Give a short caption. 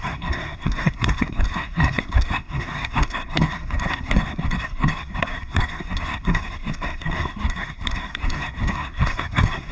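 Footfalls of someone running down a dirt trail, heard as quick, uneven thuds and knocks through a chest-mounted GoPro Hero 2 that jolts with each stride.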